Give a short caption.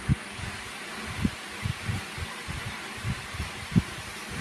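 Soft, irregular low thumps and bumps, a few louder than the rest, over faint room hiss.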